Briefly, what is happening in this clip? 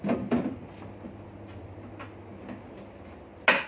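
Hard plastic motorcycle side box (SEC 23L pannier) being handled and hooked back onto its metal mounting bracket: a series of sharp plastic knocks and clicks.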